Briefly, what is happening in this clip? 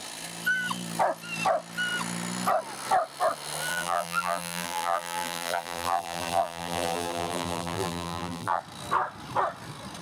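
Border collie–kelpie cross barking over and over in short excited volleys, with high whines between some barks, as it is held back eager to chase the lure.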